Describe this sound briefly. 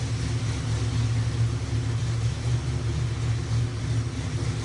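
Ford 408 Windsor stroker V8 (351W-based, FiTech throttle-body EFI) on an engine dyno.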